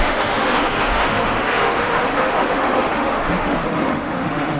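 TS-11 Iskra jet trainers flying past, their turbojet engines making a steady jet roar that is loudest about one and a half seconds in.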